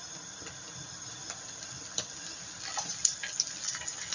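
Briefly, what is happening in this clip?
Sliced bitter gourd sizzling in hot oil in a wok, with scattered clicks and scrapes of a slotted spoon against the pan as the slices are stirred and lifted out.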